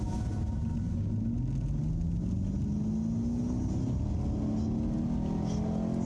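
Gen6 Camaro SS's 6.2-litre V8 accelerating hard through the gears, heard inside the cabin: engine pitch climbs, drops at an upshift about two and a half seconds in, climbs again and drops at another upshift near the end.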